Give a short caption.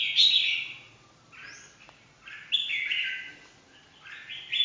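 Red-whiskered bulbuls calling.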